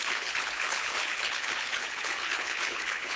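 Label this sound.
applause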